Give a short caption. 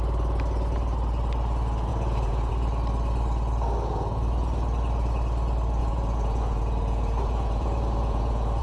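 Wheel Horse 520H garden tractor engine running steadily just after being restarted, with its rebuilt hydraulic system being checked for leaks.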